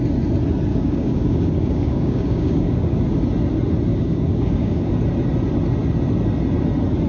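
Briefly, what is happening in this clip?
Steady cabin noise inside a Boeing 737-900ER in flight: a deep, even rumble of airflow and its CFM56-7B turbofan engines.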